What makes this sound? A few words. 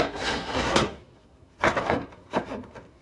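sliding door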